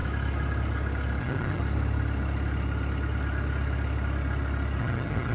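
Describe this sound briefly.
Passenger boat's engine running steadily at cruising speed, a constant low drone, with water rushing and splashing along the moving hull.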